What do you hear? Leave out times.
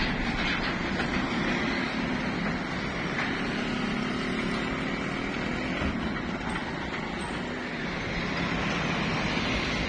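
Road traffic passing close by: diesel trucks, cars and motorbikes, with steady engine and tyre noise.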